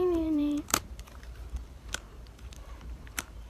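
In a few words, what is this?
plastic packaging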